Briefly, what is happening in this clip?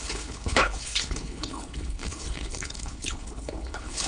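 Close-miked chewing of Indomie Mi Goreng fried instant noodles.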